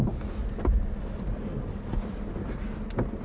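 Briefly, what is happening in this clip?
Inside a car cabin with the engine idling: a steady low hum under short knocks and rustles as the passengers shift about and handle things.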